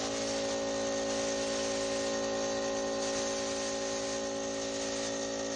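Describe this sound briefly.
Air compressor running steadily, its motor hum wavering slightly in pitch, under the hiss of a compressed-air paint spray gun spraying paint onto a wooden cabinet.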